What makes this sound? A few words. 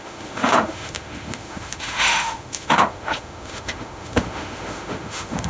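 bread baking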